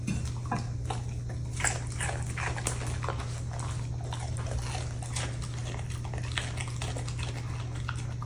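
A dog chewing and crunching slices of raw radish: a run of irregular crisp crunches that stops about a second before the end.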